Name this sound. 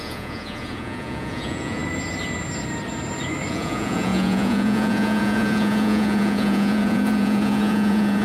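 garbage truck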